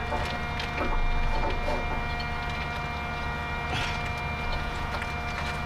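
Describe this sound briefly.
Electric drill running at a steady whine while boring through a metal chainplate, with irregular knocks and clicks from the bit and workpiece.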